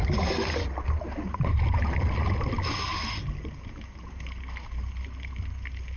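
A diver breathing underwater through a regulator, heard on the camera's microphone: two short inhalation hisses, and low rumbling bursts of exhaled bubbles between them.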